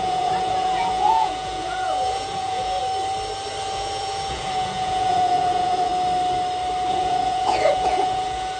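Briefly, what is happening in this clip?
Vacuum cleaner motor running steadily with a high, even whine.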